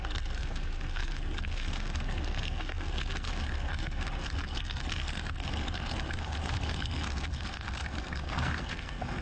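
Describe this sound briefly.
Leisure kart running on a wet track: a steady wash of rain and spray noise full of small crackles and clicks, with a heavy low rumble of wind on the microphone and the engine's note faint beneath it, rising and falling.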